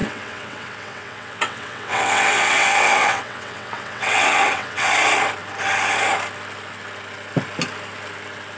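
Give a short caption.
A few clicks.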